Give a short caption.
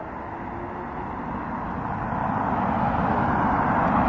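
Boeing 777 freighter's GE90 turbofan engines running as it taxis, a steady jet whine and rumble.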